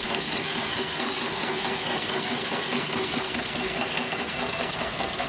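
Small single-cylinder live steam engine running steadily on a coal-fired vertical boiler, its exhaust going up the boiler stack: a fast, even chuffing with a steady hiss.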